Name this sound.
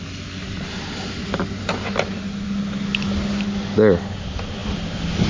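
handling noise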